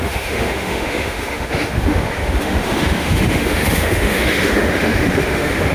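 Small sea waves washing against shoreline rocks, with wind gusting on the microphone as a low rumble. The sound cuts off suddenly near the end.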